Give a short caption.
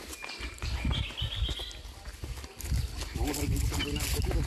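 Footsteps crunching on a gravel and stone path, with people's voices talking at moderate level.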